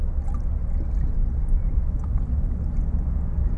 porto di Palermo (Romanlux) 6/2/10 h 10,30
mare tranquillo con gabbiani e nave che parte. (EDIROL R-09hr)